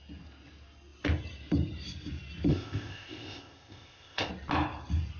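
Wooden rolling pin and hands knocking on a glass plate while flatbread dough is rolled out: three soft knocks after about a second, then two sharp clicks about a third of a second apart near the end, the loudest.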